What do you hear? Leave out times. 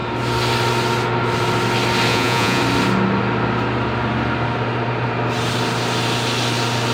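Metal lathe running steadily with a refaced flywheel turning in it while an abrasive is pressed by hand against the spinning face, a steady rubbing hiss over the motor hum: the final smoothing of the clutch face.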